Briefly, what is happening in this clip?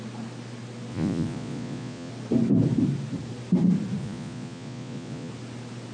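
Feet stepping onto the rungs of an Xtend & Climb 780P aluminium telescoping ladder as a man climbs it.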